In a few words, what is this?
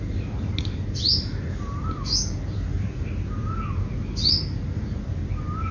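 bird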